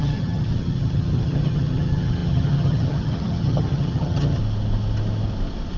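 Vehicle engine and road rumble heard from inside the cabin while driving: a steady low engine hum that dips slightly about three seconds in and fades out near the end.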